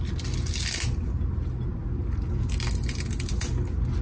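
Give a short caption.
Crisp lettuce and wild rocket leaves being torn by hand: several short tearing crunches.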